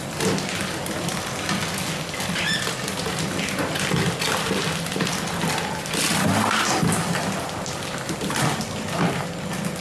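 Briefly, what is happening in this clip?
Many mice scrabbling and pattering on a paper-covered bucket lid and wooden ramps, with light scratching and rustling.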